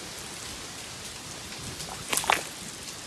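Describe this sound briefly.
A few faint, sharp pops and clicks over quiet outdoor ambience.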